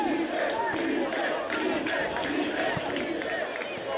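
Football crowd chanting and shouting, voices rising and falling in a repeating rhythm about every half second.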